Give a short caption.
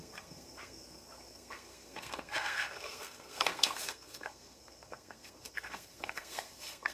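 Food preparation at glass mixing bowls: seasonings poured in, raw chicken pieces dropped in and handled, and a metal measuring spoon scooping rice flour.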